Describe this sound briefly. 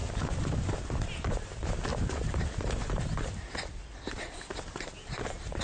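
Footsteps of a person in sneakers walking down concrete steps, an uneven run of soft thuds, with cloth rustling against the phone's microphone and a low rumble from handling.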